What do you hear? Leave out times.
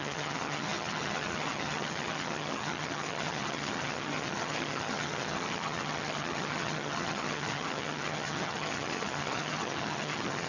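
Small forest stream running over rocks.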